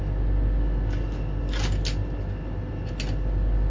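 A few short scrapes and clicks of wire and small tools being handled on a workbench, the loudest a pair near the middle, over a steady low background hum.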